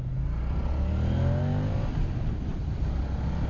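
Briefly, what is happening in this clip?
Moto Guzzi V100 Mandello's 1042 cc 90-degree V-twin running at low speed as the bike pulls away.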